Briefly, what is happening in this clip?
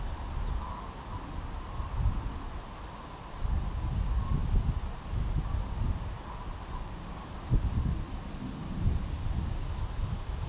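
Insects trilling steadily in the background, with gusts of wind rumbling on the microphone.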